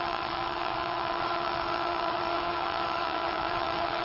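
A football commentator's long drawn-out goal cry, one held note that does not waver, over the roar of a cheering stadium crowd.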